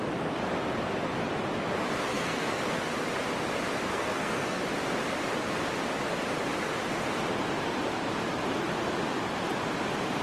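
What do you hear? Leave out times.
Fast-flowing mountain water rushing steadily, like a torrent or waterfall, with no breaks or separate events.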